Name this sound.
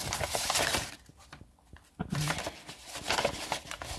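paper rustling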